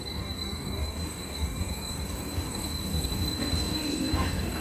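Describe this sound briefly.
Transport for Wales multiple-unit passenger train running through the station on the main line, growing louder as it approaches and passes.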